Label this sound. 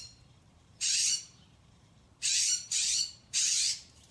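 scrub jay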